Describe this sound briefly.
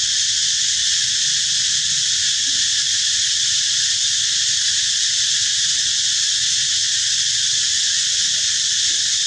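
Steady, dense insect chorus of chirring, the high, unbroken drone of forest cicadas or crickets.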